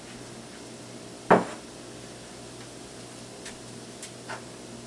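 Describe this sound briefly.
Kitchenware being handled on a countertop: scattered sharp clinks and knocks of dishes, including a small glass bowl being set down, with three louder knocks, over a steady low hum.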